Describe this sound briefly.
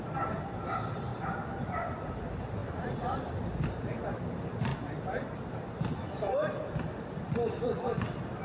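A basketball bouncing repeatedly on a hard court, a series of short irregular thuds, with players' voices calling out in the background.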